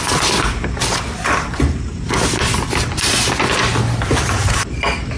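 Sheets of paper rustling and strips of rosewood and maple being handled, with light knocks of wood on a wooden bench. The rustling is busiest in the middle, about two to four seconds in.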